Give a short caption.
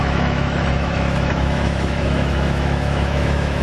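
Can-Am side-by-side utility vehicle's engine running steadily as it drives across a field at an even speed.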